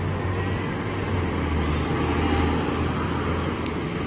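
Transit bus engine running with a steady low drone as the bus pulls out and drives across the lot, with a faint whine rising in pitch over the first few seconds.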